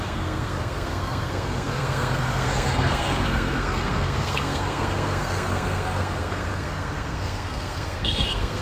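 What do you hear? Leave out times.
A motor vehicle's engine humming steadily amid outdoor traffic noise.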